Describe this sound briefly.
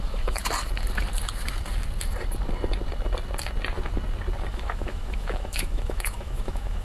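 Close-miked eating: biting into and chewing a soft cream-filled bun, with many short sharp mouth clicks and smacks. A steady low hum runs underneath.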